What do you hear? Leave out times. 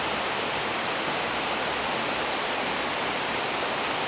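Water pouring over a river weir: a steady, even rush of falling water.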